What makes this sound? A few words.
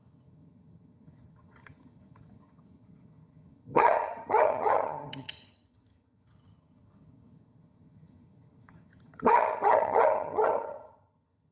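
dog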